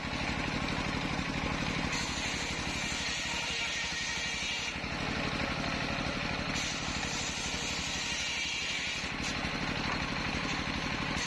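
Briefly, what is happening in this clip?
Large belt-driven table circular saw, powered by a stationary engine, ripping waru (sea hibiscus) boards.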